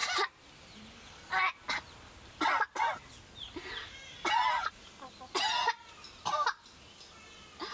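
A woman retching repeatedly, in short harsh bursts about a second apart.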